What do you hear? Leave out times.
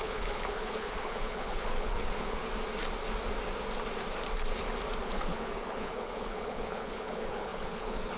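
Honeybee colony buzzing around an opened hive, a steady hum of many bees, with the colony getting feistier and louder as it is disturbed by the inspection. A few sharp knocks stand out over the hum.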